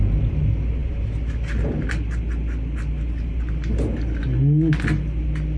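A single short, low vocal sound that rises in pitch, about four and a half seconds in, over a steady low hum and a few faint clicks.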